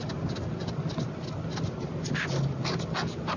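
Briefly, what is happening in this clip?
Fineliner pen scratching short strokes on sketchbook paper.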